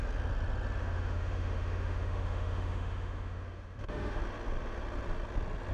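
BMW F850GS motorcycle's parallel-twin engine running as the bike rides along, with a steady low rumble. About four seconds in the sound dips briefly, then comes back louder.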